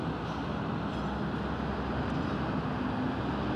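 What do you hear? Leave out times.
Steady din of city traffic and construction machinery with a low hum.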